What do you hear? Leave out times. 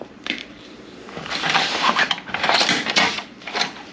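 Handling noise from a cell phone and a dry bag: scattered clicks and knocks as the phones are picked up and tapped.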